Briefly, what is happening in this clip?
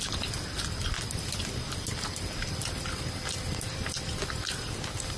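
Close-up eating sounds: small wet clicks and crunches of someone chewing grilled bird meat, scattered irregularly.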